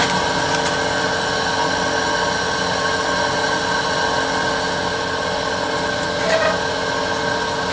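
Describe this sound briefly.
Two-burner camp stove with its burner lit and burning, giving a steady gas hiss.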